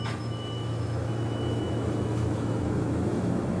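Elevator cab ventilation fan running with a steady low hum and a faint thin whine over it, and one brief click just after the start.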